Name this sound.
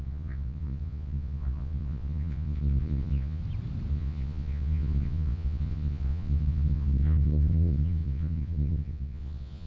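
wind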